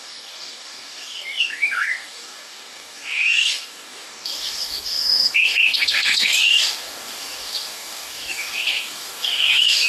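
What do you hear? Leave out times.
Common nightingale singing: a run of varied phrases separated by short pauses, made of fast trills, rapidly repeated notes and gliding whistles.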